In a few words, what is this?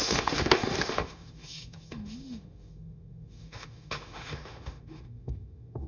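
paper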